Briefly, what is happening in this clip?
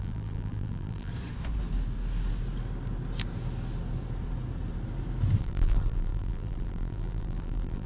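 Car driving slowly, heard from inside the cabin: a steady low rumble of engine and road noise, with a few sharp clicks.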